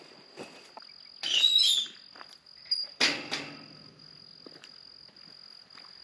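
Insects trilling steadily on one high pitch, with a person's footsteps and scattered knocks on the trail and metal footbridge; two louder rustling bursts come about one and three seconds in.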